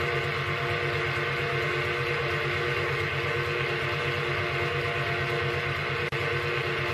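Donkey (piston) water pump driven by an electric motor through a V-belt, running with a steady mechanical hum; the pump has been freshly rebuilt with a new crank set. There is a brief break in the sound about six seconds in.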